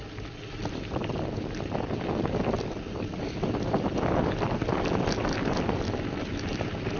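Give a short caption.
Gravel bike riding over a loose gravel track: tyres crunching on the stones, with wind on the microphone, growing steadily louder.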